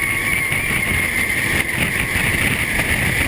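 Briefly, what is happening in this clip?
Roller coaster ride heard from a hand-held camera: steady wind rush on the microphone over the train's running noise on the track.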